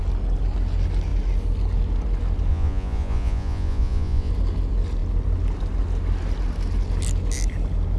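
Wind buffeting an action camera's microphone, a steady low rumble, with a couple of faint clicks about six and a half seconds in.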